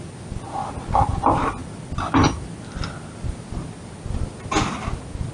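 Kitchen knife slicing a red bell pepper on a wooden chopping board: a few separate sharp knocks of the blade against the board, the loudest near the end.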